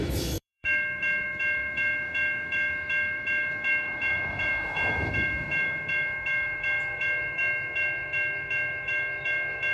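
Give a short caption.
Brief rumble of a passing freight train.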